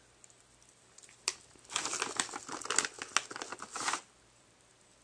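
Plastic treat bag crinkling as a hand rummages in it: a single click about one and a half seconds in, then roughly two seconds of crinkling that stops suddenly.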